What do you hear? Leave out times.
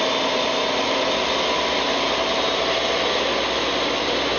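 Two-car KiHa 47 diesel railcar train pulling away under power, its diesel engines running hard with a whine that rises in pitch as it gathers speed. The sound fades as the train draws off into the distance.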